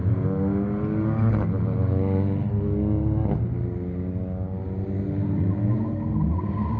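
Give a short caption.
Ford Fiesta rally car engine accelerating hard out of a hairpin, rising in pitch through the gears.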